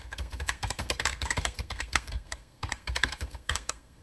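Computer keyboard typing: a rapid, uneven run of key clicks with brief pauses, the sound laid over text being typed out on screen.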